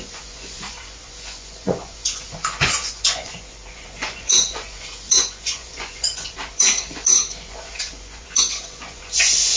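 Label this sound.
chopsticks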